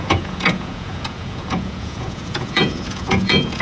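Irregular metal clicks and clinks from hands and tools working on a rear brake caliper: a few light ticks, then louder, briefly ringing clinks in the last second or so.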